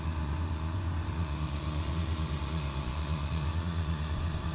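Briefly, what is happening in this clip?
An engine running steadily at constant speed, with a strong low hum.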